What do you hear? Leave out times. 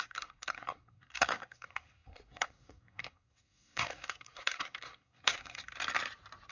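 Small plastic balls clicking and rattling against each other and against a clear plastic toy ball-shooting pistol as it is handled and loaded. The sound comes in short bursts with pauses.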